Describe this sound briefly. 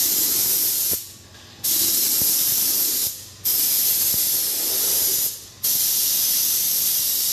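Compressed-air paint spray gun spraying: a loud steady hiss, cut off briefly several times as the trigger is released and pulled again.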